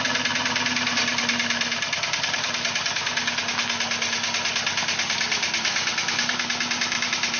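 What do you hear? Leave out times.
Two-wheel walking tractor's single-cylinder diesel engine running with a rapid, even beat as it pulls a trailer loaded with people.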